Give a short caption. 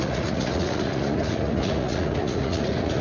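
Flat-belt transmission running steadily, with large pulleys, line shafting and belts turning and a fast, even clatter, driving a Wanderer horizontal milling machine.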